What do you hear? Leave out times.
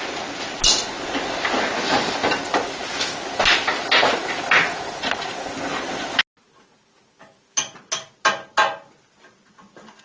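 Scattered small taps, clicks and knocks of hand work with a small metal tool on a wooden cabinet and its gilt-bronze mounts, over a faint hiss.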